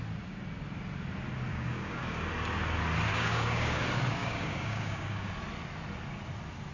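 Road traffic under a steady low hum: a passing vehicle's noise swells to a peak about halfway through, then fades.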